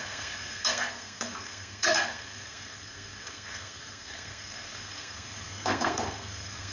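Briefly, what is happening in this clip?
Perforated steel slotted spoon stirring vegetables in a stainless steel kadai, with irregular sharp clinks and scrapes of metal on metal over a gentle sizzle from the pan, and a steady low hum underneath.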